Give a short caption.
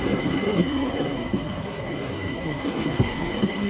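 Southern Class 377 Electrostar electric train moving slowly alongside the platform as it slows down. It gives a motor whine that slowly falls in pitch and a steady high squeal, with occasional clicks of the wheels.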